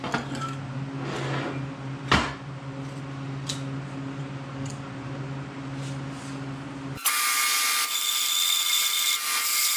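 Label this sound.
belt sander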